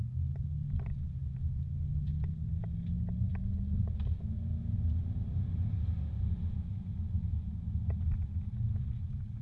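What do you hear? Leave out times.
Car engine and road rumble heard from inside the cabin.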